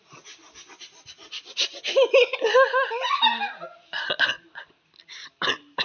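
A child giggling in a quick run of short bursts, the loudest part of the sound, about one and a half seconds in. Around it are rapid rubbing and squelching noises from cupped palms pressed together to make fart noises.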